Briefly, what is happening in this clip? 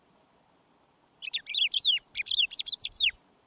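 Black-throated saltator (bico-de-pimenta) singing.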